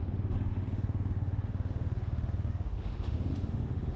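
A small motorcycle engine idling with a steady low rumble, as another motorcycle rides past near the end.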